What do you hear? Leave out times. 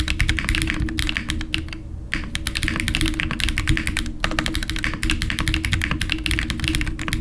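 Fast, continuous typing on a Zoom65 mechanical keyboard built with no internal foam, using lubed Durock POM linear switches and GMK doubleshot ABS keycaps. The keystrokes come as a dense stream of clicks, pausing briefly a few times.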